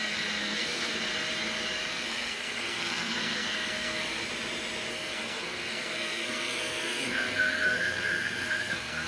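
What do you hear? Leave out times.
A stick vacuum runs steadily with a constant motor whine and suction hiss as its powered brush head is pushed over carpet and rugs.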